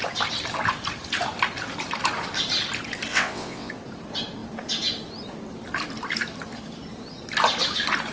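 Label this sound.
water splashing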